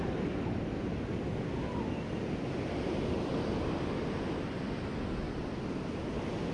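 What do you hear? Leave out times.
Ocean surf breaking and washing up the beach, a steady rush, with wind buffeting the microphone.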